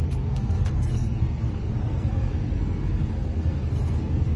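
Steady low rumble of engine and road noise heard inside the cabin of a moving car, with a few faint clicks about a second in.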